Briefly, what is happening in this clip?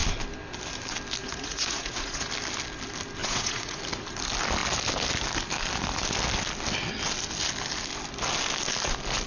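Plastic courier mailer bag crinkling and rustling as it is handled.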